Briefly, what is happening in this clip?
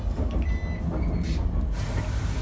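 Steady low rumble of a moving train, heard from inside its onboard toilet cubicle.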